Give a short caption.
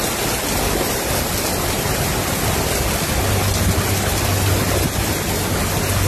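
Heavy rain pouring steadily onto a flooded street.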